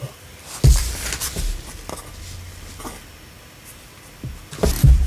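Handling sounds of a plastic doll stand being fitted to a fashion doll: two knocks with a dull thud, about half a second in and again near the end, with faint clicks and rustling between.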